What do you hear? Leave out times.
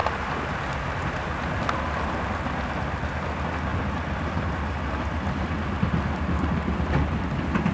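Steady hiss of heavy rain.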